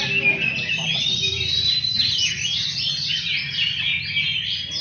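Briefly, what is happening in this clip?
Several caged songbirds in a singing contest, all singing at once in a dense, continuous chorus of chirps, trills and whistles. A few clear rising whistles stand out from the rest.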